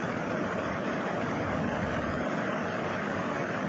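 Steady low background hum and hiss with no distinct events: room noise picked up by the recording microphone.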